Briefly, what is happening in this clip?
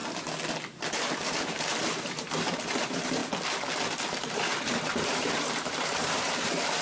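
Paper lantern lampshade crinkling and rustling as a cat shuffles about inside it.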